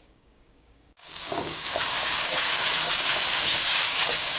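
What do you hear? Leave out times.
Pork liver and green pepper stir-frying in hot oil in a wok: loud sizzling, with stirring.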